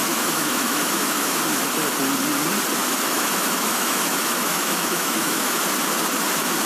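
Heavy FM receiver static from a weak, fading broadcast signal picked up with an RTL-SDR dongle: steady hiss with a faint voice buried underneath. The distant station's signal has faded almost below the noise.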